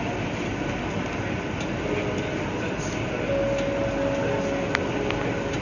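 Steady background din with faint voices and a few light clicks, and a faint steady tone that comes in about halfway through.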